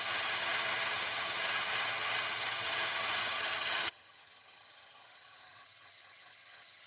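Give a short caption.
A 1x30 belt grinder running steadily with a coarse 60-grit Norton Blaze belt, grinding the steel bevel of a 1930s Stanley plane iron.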